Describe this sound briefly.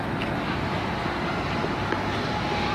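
Steady outdoor background hum of distant traffic and harbourside activity, broken by a few sharp clicks.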